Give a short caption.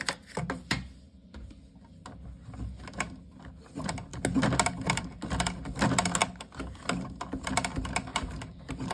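Toothbrush scrubbing inside the plastic drain-pump filter housing of a front-loading washing machine: a rapid scratchy rasping in bouts, with a few short pauses.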